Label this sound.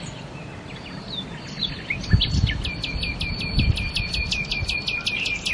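nightingale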